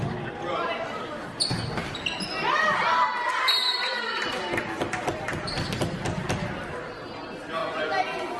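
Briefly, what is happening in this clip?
A volleyball rally echoing in a large gym: sharp smacks of the ball being struck, mixed with players' calls and shouts from the spectators.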